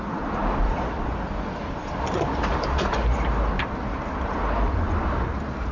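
Small clicks and taps as a kit circuit board and its connector parts are handled on a wooden bench, the sharpest click about two and a half seconds in, over a faint low rumble and hiss that swells and fades.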